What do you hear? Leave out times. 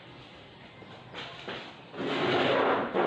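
Knocks and scraping as a long pole is handled by a wooden door: bouts of rubbing noise.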